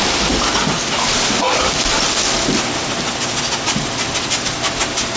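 A bed bug detection dog breathing hard as it searches, panting and sniffing, with a run of short, quick sniffs near the end.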